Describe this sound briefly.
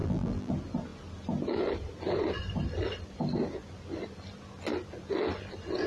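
A person eating: soft, irregular chewing and mouth sounds close to the microphone.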